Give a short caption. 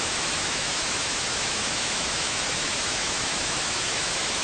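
Loud, steady hiss of white noise, like radio static, filling the sound track with no speech heard even though the presenters appear to be talking: the audio track is corrupted by noise.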